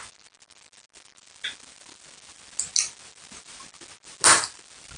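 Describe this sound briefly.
Plastic K'nex rods snapping into connectors by hand: a few separate sharp clicks.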